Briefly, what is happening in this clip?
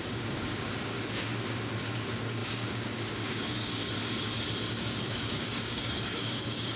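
Steady low machine drone of heavy industrial equipment.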